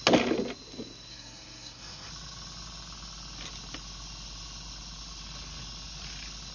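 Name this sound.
chopping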